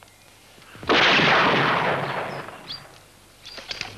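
A shotgun fires once about a second in: a loud blast that dies away over about two seconds. Birds chirp faintly, and a few short clicks come near the end.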